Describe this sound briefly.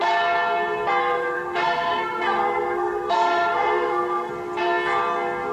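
Church bells in the lantern tower of Marmorkirken (the Marble Church) ringing a continuous peal.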